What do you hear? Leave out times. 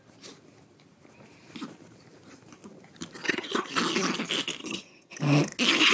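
Two small dogs, a Chihuahua and a rat terrier, play-fighting.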